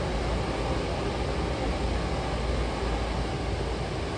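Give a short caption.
Hankyu Takarazuka Line electric train running, heard from inside the passenger car: a steady rumble of wheels and running gear, with faint steady tones over it.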